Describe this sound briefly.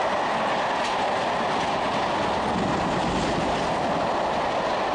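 Freight train of loaded car-carrier wagons passing close by, a steady rumble of wagon wheels on rails with clickety-clack over the rail joints.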